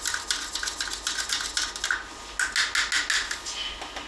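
Plastic syringe tip clicking and scraping against the sides of a small plastic medicine cup while stirring liquid medicine into water. A run of light clicks, a few a second, growing louder for a moment a little before the end.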